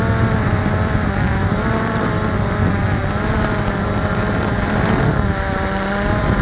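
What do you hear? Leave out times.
Blade 350QX quadcopter's electric motors and propellers whining in flight, heard close up from on board.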